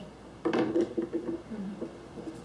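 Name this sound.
laughter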